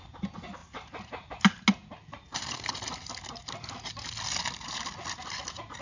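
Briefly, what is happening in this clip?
Chickens clucking close by, amid scattered clicks and knocks.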